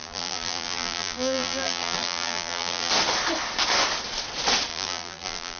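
Rustling and flapping of a minion costume's fabric as it is pulled on and adjusted, with a sharp knock about four seconds in.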